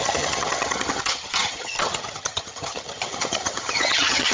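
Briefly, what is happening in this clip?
Skateboard wheels rolling over rough pavement, broken by sharp cracks of the board popping and landing, several times over, and a couple of brief scrapes.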